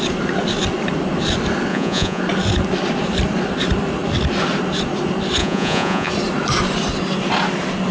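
Carving knife paring shavings from a wooden figure: a series of short scratchy cuts, roughly one or two a second, that stop near the end. A steady low hum runs underneath.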